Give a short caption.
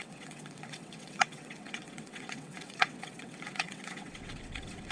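Underwater crackle picked up by a camera on the seabed.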